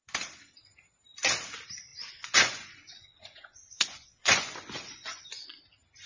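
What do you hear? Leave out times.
A machete slashing through undergrowth.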